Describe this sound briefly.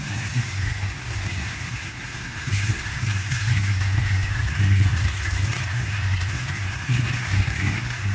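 LEGO 12V train running along plastic track.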